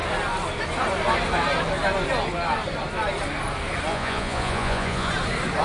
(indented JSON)
{
  "title": "萬大路, Taipei City - Roadside restaurant",
  "date": "2012-10-31 19:54:00",
  "latitude": "25.03",
  "longitude": "121.50",
  "altitude": "10",
  "timezone": "Asia/Taipei"
}